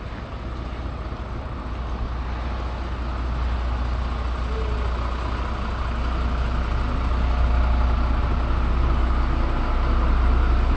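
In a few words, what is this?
engine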